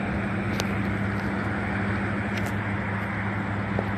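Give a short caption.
Steady background noise of distant traffic with a constant low hum and a few faint ticks; no train horn or passing train.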